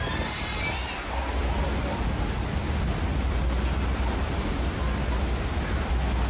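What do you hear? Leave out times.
Steady roar of Niagara Falls and the churning water below it, with a heavy low rumble.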